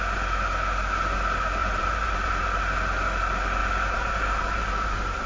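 Football stadium crowd: a steady din of thousands of supporters, with no single shout or cheer standing out.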